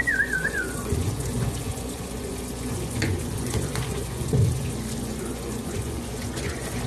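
Kitchen faucet running steadily into a stainless steel sink while a small parrot bathes and splashes under the stream, with a few light knocks. A short warbling whistle sounds just after the start.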